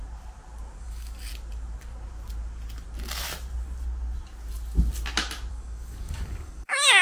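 Soft rustling and a light knock as a fabric cat harness is handled, over a low hum. Near the end a cat gives one loud, drawn-out meow of about a second that cuts off sharply.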